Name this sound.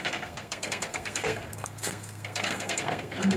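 ratchet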